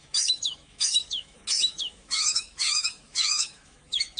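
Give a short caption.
Long-tailed shrike (cendet) singing a high, shrill chatter.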